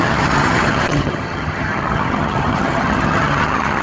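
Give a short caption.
Fireworks shells bursting in the sky.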